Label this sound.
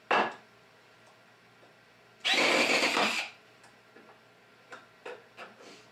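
cordless drill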